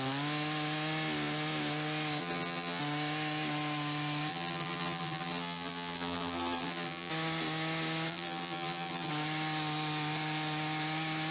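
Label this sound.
chainsaw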